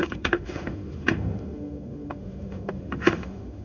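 A few light, scattered clicks and knocks of handling as a rifle's receiver and wooden stock are moved and test-fitted together, the sharpest one a little after three seconds in.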